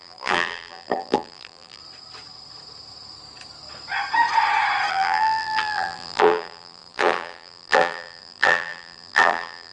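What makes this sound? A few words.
machete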